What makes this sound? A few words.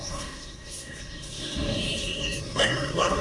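animal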